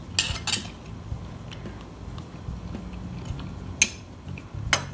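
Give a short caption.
Metal fork clinking against crockery while eating.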